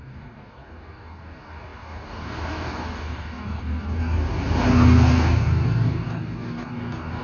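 A road vehicle's engine passing by, growing louder to a peak about five seconds in and then fading away.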